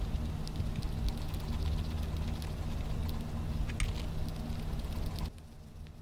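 Pet rat chewing food held in its paws right at the microphone: close, crackly munching full of small clicks, with one sharper click about three and a half seconds in. It gets clearly quieter near the end.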